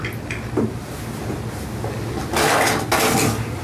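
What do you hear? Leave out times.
Objects handled on a desk: a few light clicks.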